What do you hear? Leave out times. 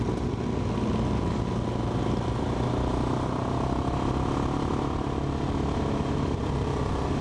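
Motorcycle engines running in a group ride at road speed, heard from one of the bikes. The engine note rises and falls with the throttle over steady road and wind noise.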